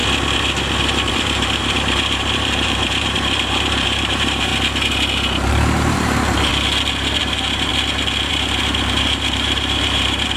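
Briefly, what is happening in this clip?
Engine of a tracked farm tractor running steadily close by.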